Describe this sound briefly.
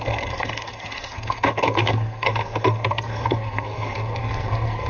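Cyclocross bike being ridden over rough ground.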